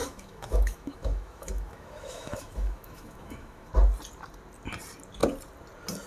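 Rice and curry being squeezed and mixed by hand on a steel plate: soft wet squelching with small clicks and several dull thumps.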